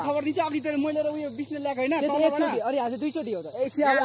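A steady high-pitched insect drone, with a man's voice talking over it throughout.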